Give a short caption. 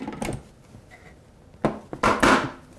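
Plastic parts of a Philips Avance juicer being handled.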